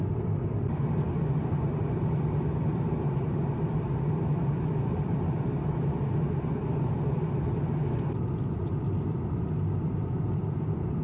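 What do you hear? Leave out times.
Airbus A350-1000 cabin noise in flight: a steady low rushing drone of airflow and engines heard from an economy window seat.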